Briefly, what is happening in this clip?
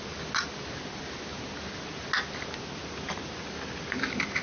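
A thin metal tool scraping and crumbling pressed blush powder out of makeup compacts, in scratchy spells.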